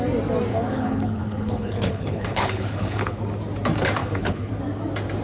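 Voices over a steady low hum, with a few short voiced sounds near the start. Several sharp clicks and knocks come in the middle as plastic tongs pick up a pastry and set it on a plastic tray.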